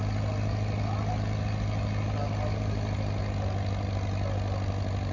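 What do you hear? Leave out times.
Vintage tractor engine running at a steady, unchanging low note.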